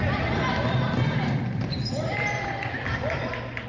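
Basketball being dribbled on a hardwood gym floor, bouncing repeatedly as the player brings it up the court.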